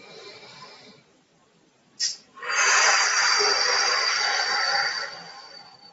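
A person's long, forced exhalation of nearly three seconds, hissing out through the lips with a thin high whistle in it: the breath out on the effort of an abdominal crunch. A short, sharp breath sound comes just before it, and a faint breath early on.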